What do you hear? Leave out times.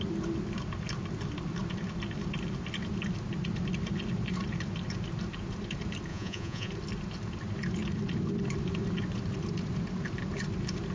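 Badgers chewing and crunching food: many small irregular clicks, sometimes in quick clusters, over a steady low hum.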